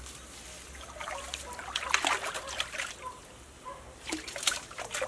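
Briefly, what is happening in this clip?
Bare feet wading through a shallow stream, sloshing and splashing in an irregular run of steps.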